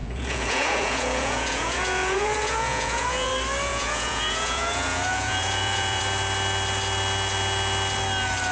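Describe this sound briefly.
MSD Pro-Mag 44 magneto test stand running and firing a rail of spark plugs.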